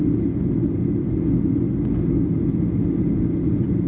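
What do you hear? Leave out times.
Steady cabin noise inside a Boeing 737 in flight: an even rumble of engines and airflow with a low steady hum, unchanging throughout.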